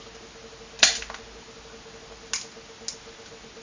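A few sharp, short clicks and cracks from eating crab legs at close range: shell being broken and picked apart, and mouth sounds. There are four of them, at the start, about a second in, and twice more past the two-second mark.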